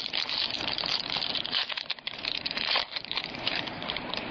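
Foil trading-card pack wrapper crinkling as it is handled, an irregular run of sharp crackles.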